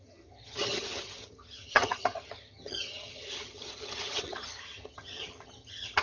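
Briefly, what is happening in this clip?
A few sharp knocks as small hard lumps are dropped into a plastic toy dump truck and a toy tractor trolley, with rustling of a plastic bag between them.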